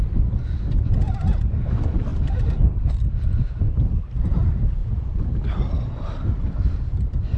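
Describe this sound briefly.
Wind buffeting the microphone on an open boat at sea, a steady rumble, with short strained grunts from an angler pulling against a heavy fish at a few points.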